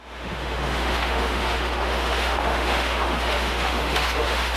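Fast-flowing muddy floodwater rushing, a steady wash of water noise that fades in over the first half second, with a steady low rumble underneath.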